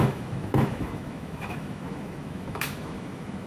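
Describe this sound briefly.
Irregular sharp clicks and taps from a small precision screwdriver working screws out of a laptop's plastic underside, some in quick clusters of two or three.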